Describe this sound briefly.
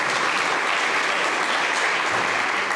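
Audience applauding steadily after a speech.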